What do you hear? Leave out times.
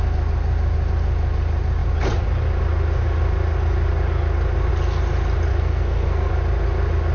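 Leopard 45 catamaran's diesel engines running steadily in forward gear, a constant low drone, with a few sharp clicks.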